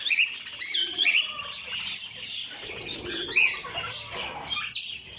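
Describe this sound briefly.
A flock of budgerigars chirping and chattering without a break.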